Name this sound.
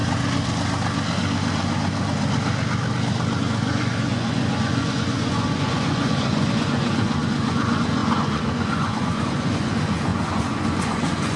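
freight train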